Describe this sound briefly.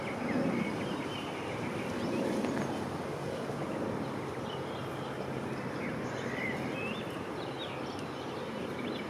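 River ambience.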